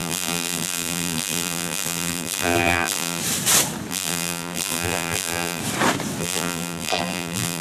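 Weeds and grass being chopped by hand in steady, regular strokes, a little under two a second, with one sharper stroke about seven seconds in.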